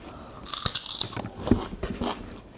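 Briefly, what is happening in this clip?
Close-up chewing and wet mouth sounds of two people eating rice with sardines and quail eggs by hand: dense small lip-smacks and sticky clicks, with a few louder bursts.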